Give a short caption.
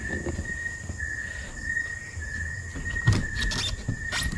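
Wooden door with a metal latch worked and pushed by hand.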